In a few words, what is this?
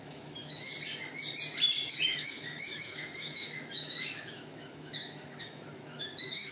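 cockatiel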